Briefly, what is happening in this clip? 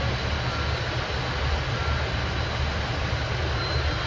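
JR KiHa 85 series diesel railcar standing at the platform with its Cummins diesel engines running: a steady low rumble with a slight throb.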